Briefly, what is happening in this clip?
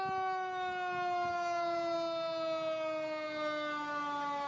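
Sirens on fire apparatus responding to a structure fire, several sounding at once.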